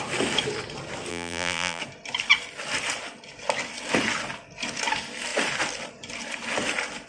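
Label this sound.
hand kneading food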